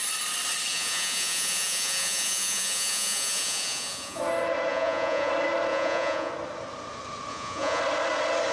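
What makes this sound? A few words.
train horn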